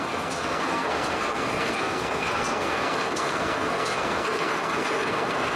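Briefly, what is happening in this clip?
Fowler steam roller driving past, its steam engine making a steady working hiss and rattle.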